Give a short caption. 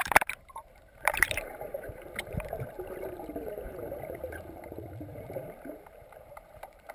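Muffled underwater sound through a camera's waterproof housing.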